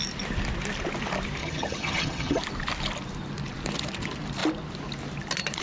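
Water trickling, with several short drip-like plinks and a few sharp clicks, the loudest a quick run of clicks near the end.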